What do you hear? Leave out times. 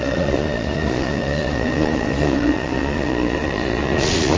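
Taipei Metro C301 train pulling out of the station: its traction motor whine rises in pitch as it accelerates.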